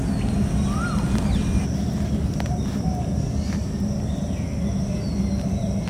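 Forest ambience: a steady insect drone with a few short bird chirps, and a few faint ticks as a knife prises up a clod of moss-covered soil.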